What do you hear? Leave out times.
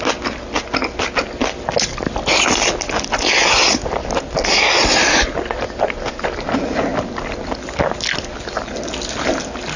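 Close-miked eating: a steady run of bites, crunches and chewing clicks.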